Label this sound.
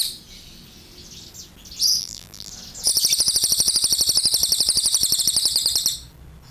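crested shrikejay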